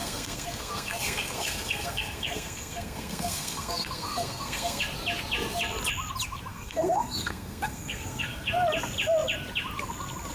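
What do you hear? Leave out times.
Outdoor animal calls.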